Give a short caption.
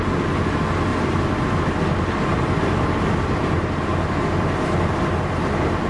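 A ship's engine drone, steady and unchanging, with a deep low rumble and a constant hum over it.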